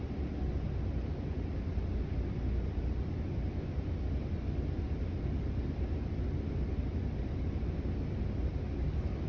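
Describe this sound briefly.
Solaris Urbino 18 III articulated bus running with a steady low rumble.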